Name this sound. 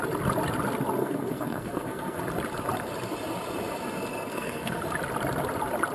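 scuba bubbles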